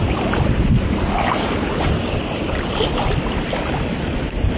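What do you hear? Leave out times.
Open shoreline ambience of wind and gently moving shallow sea water.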